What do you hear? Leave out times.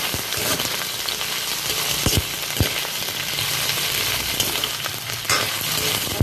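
Cut radish sizzling as it fries in hot oil in a black wok.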